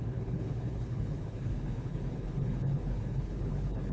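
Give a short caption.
Steady low rumble of a car on the move, its engine and tyre noise heard from inside the cabin.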